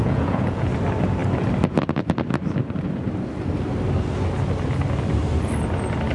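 Fireworks display: a steady low rumble of bursts with wind buffeting the microphone, and a quick string of sharp cracks about one and a half seconds in.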